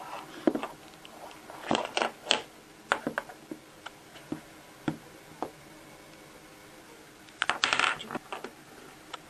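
Light metallic clinks and taps as a cat paws at a silver chain necklace and its plastic-lined gift box, coming in quick clusters about one and a half seconds in and again near the end, with scattered single ticks between.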